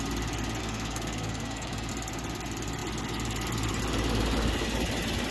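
Goodman heat pump outdoor unit running in heat mode: the condenser fan blows a steady rush of air over a low hum, with a ticking from pine straw caught against the fan.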